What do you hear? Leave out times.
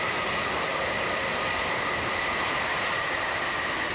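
Lockheed C-5 Galaxy's TF39 turbofan engines whining as they spool up.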